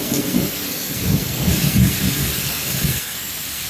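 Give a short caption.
Steady rain.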